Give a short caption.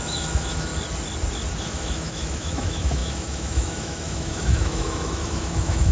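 Insects chirping in repeated trains of rapid pulses that come and go, over a steady outdoor background.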